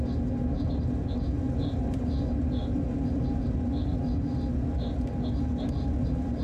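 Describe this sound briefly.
Freight locomotive cab noise at speed: a steady running rumble with a constant hum of several fixed tones, and short high chirps recurring throughout.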